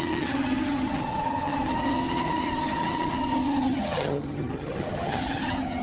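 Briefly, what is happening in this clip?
Brushless motors of a 5-inch DRI Archangel FPV racing quadcopter whining in flight, heard from its onboard camera.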